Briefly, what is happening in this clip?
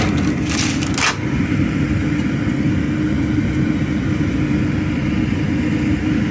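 Kitchen sounds.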